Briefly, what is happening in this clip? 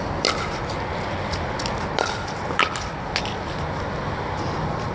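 Pickleball rally: four sharp pops of paddles hitting the hollow plastic ball.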